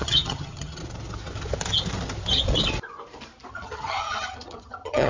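Green parakeets flapping their wings in a fluttering rustle, with several short high calls. The sound stops suddenly about three seconds in, leaving a much quieter stretch.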